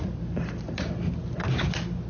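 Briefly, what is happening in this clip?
Printed paper and clear tape being handled and pressed by hand onto a wooden fingerboard obstacle: scattered rustles, crinkles and sharp little clicks.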